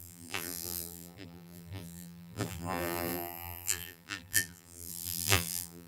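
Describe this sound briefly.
Hand wrench working the bolts on a Ford AOD transmission pump body: scattered metallic clicks and knocks, with a steady low hum underneath.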